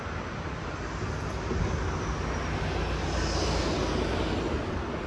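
City traffic noise: a steady low rumble that swells as a vehicle passes a little past the middle, then eases off.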